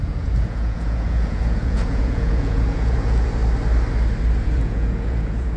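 Wind buffeting a phone's microphone outdoors: a deep, unsteady rumble with a hiss over it, and a faint tick about one and a half seconds in.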